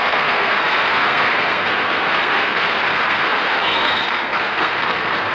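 Studio audience applauding steadily, starting all at once.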